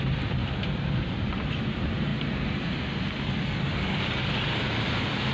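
Steady in-cabin drone of a Toyota van on the move: a low engine hum under even tyre noise on a wet road.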